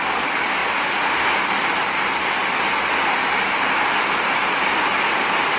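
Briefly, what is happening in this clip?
Ring twister doubling machine running, its rows of spindles spinning bobbins as they twist yarn. It makes a steady, even, hissing whir with no change in pace or level.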